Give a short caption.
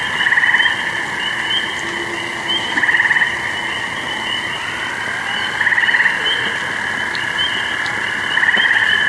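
A frog chorus from a swamp at night.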